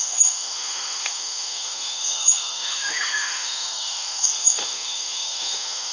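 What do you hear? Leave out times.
Blue-crowned hanging parrots giving short, sharp, high-pitched calls.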